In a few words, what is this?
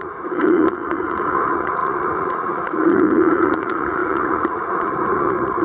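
underwater noise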